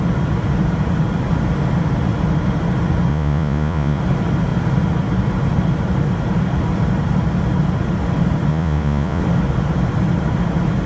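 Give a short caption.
Boeing 747 cabin noise in flight: a loud, steady rumble of engines and rushing air, heaviest in the low range, with a few faint steady tones above it.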